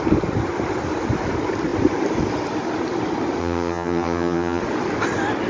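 A fast river rushing through rapids over rocks, a steady rush of water, with wind gusting on the microphone.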